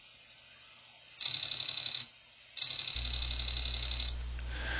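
Brushless motor, driven by a drone ESC, whining high-pitched in two short runs as it turns a pair of 3D-printed spur gears; a steady low hum joins during the second run.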